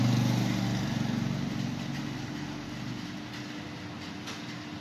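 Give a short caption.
Steady rain falling on a street.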